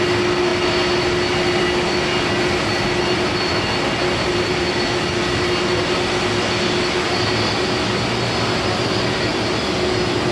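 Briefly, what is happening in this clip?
Airliner jet engines running steadily at taxi power: a continuous rushing noise with a steady high whine and a lower hum.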